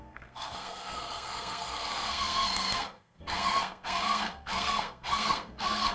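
Power drill driving a screw to fix a piece of plastic in place: one long run of about two and a half seconds, then six short trigger bursts as the screw is seated. The motor's whine dips in pitch within each burst.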